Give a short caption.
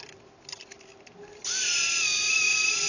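Angle grinder with a flap disc running on a steel strap hinge, smoothing its visible face.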